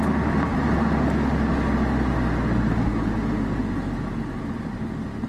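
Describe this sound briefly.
2006 Lexus IS250's V6 heard at the tailpipe through a Greddy SE cat-back exhaust while driving.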